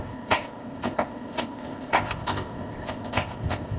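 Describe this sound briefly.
Kitchen knife slicing small chilies into rounds.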